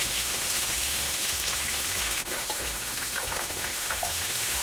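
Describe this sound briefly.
Whole floured red snapper deep-frying in hot peanut oil in a skillet: steady sizzling with many small crackles from the spattering oil.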